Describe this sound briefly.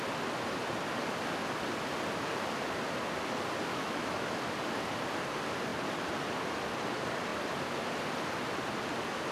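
Fast mountain stream rushing over rocks: a steady, unbroken noise of white water.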